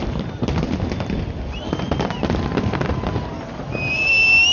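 Fireworks going off: a rapid run of sharp cracks and pops. About four seconds in, a steady high whistle begins and holds.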